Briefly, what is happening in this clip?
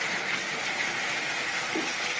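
Model railway train running along the track: a diesel shunter model hauling a rake of goods wagons, a steady rolling rattle of small wheels on the rails that swells louder several times as the wagons pass close by.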